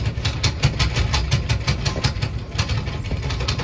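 Vehicle engine idling low and steady, with quick irregular ticks over it, several a second.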